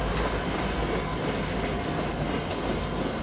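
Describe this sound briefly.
Norfolk Southern freight train led by an EMD SD60 diesel locomotive passing, with a low engine rumble under long, steady wheel squeal from the curved track.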